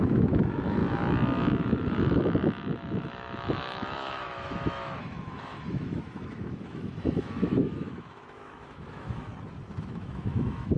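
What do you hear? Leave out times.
Safari 309 snowmobile's two-stroke engine running as it crosses the field, its pitch rising and falling as the throttle opens and closes.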